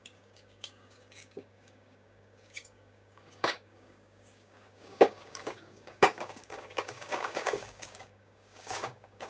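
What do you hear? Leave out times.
Small parts being handled on a workbench: scattered sharp clicks and taps of screws and plastic pieces.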